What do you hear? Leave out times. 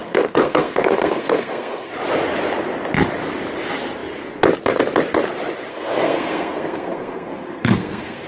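Aerial fireworks display: shell bursts go off as sharp bangs, some single and some in rapid clusters of four or five, with a continuous crackling between them.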